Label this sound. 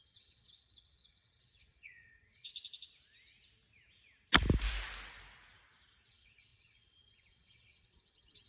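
gunshot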